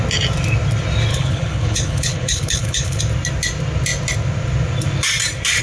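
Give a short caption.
Steel ladle stirring thick saag in a dark metal pot, clinking and knocking against the pot's sides and rim many times.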